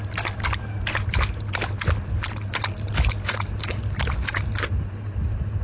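Rapid pecking taps of a toy rooster figurine's beak against a small wooden water trough, about four sharp clicks a second, stopping about four and a half seconds in, over a steady low hum.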